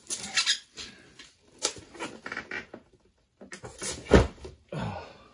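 Bubble wrap crinkling and crackling as a bubble-wrapped cardboard box is handled, with a thump about four seconds in as the box is set down flat.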